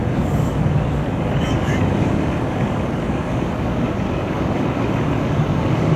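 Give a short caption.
Steady motor-vehicle noise: an engine running.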